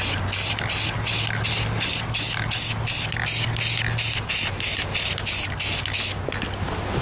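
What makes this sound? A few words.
spray paint can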